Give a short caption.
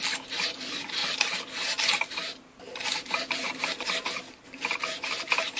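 220-grit sandpaper scratching against the copper commutator of a golf cart starter generator's armature as the armature is turned by hand, cleaning the brush contact surface. The sanding runs in quick strokes.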